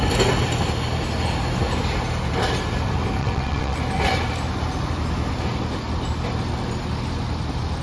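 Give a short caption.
Hiroden 700-series streetcar rolling past, its wheels clacking over rail joints and the crossing, over a steady low running hum.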